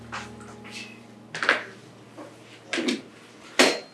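A door opening and a person walking in: a few soft knocks and thuds, the loudest just before the end, over faint room tone.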